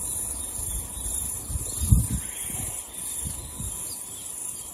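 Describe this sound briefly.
Steady, high-pitched chirring of insects outdoors.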